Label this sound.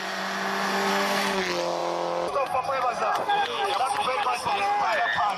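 rally car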